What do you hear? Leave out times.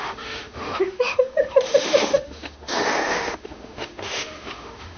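Mouth sounds of a man eating very spicy instant ramen: hissing, gasping breaths against the heat and noisy slurps of noodles.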